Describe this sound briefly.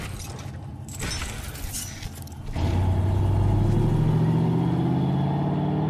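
Car engine accelerating: a low rumble.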